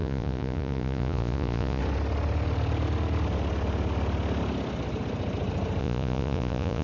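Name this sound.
airboat engine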